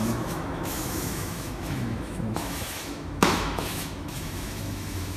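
Grout float scraping and swishing wet grout across floor tiles in sweeping strokes, with one sharp knock about three seconds in.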